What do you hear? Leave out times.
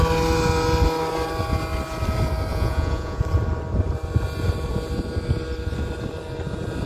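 O.S. LA .46 two-stroke glow engine of a model aircraft in flight, a high buzzing drone.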